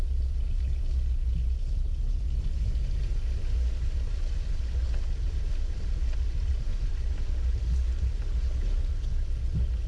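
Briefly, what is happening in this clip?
Vehicle driving slowly through a deep flooded stretch of forest road and out onto gravel, heard from a camera on its hood as a loud, steady low rumble.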